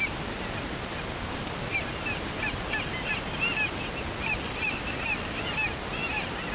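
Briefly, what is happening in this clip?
Geese honking.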